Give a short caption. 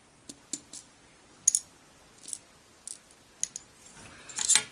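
Metal tweezers ticking against small metal paint dishes as tiny wooden pulley blocks are picked out, in scattered light clicks.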